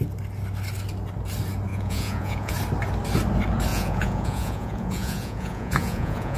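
Plastic side-cover knob of a Stihl GTA 26 mini chainsaw being screwed back down by hand: faint, irregular rubbing and light clicks as it turns, over a steady low hum.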